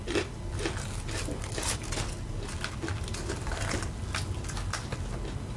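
A person chewing crunchy tortilla chips, with irregular crunches about two a second.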